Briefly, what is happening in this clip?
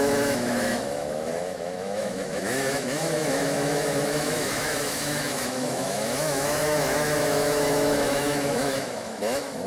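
Several motoball motorcycle engines revving up and down, their pitches rising and falling and overlapping as the bikes turn and spin on the dirt.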